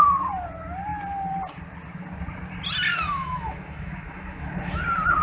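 Young kittens mewing three times in high calls that fall in pitch. The first and loudest is a long, wavering call of about two seconds, and two shorter ones follow. These are calls from kittens whose mother cat is missing.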